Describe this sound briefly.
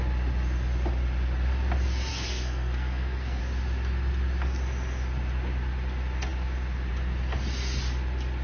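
1915 Climax geared steam locomotive working: a steady low rumble.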